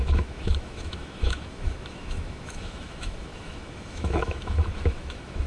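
Footsteps crunching irregularly on gravel and dry leaf litter, with low thuds from each footfall and the rustle of gear carried by the walker.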